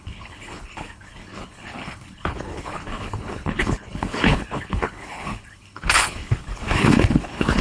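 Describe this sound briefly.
A small cardboard box being opened by hand: rustling and scraping of cardboard and packing tape, with scattered taps and knocks.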